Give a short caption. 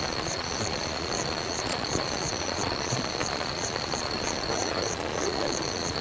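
Steady rain falling, with insects trilling.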